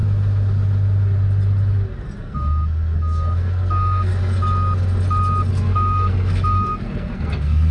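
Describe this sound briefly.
Komatsu bulldozer's diesel engine running under load, its pitch and level stepping several times as the machine works back and forth. A reversing alarm beeps in three separate runs of several beeps.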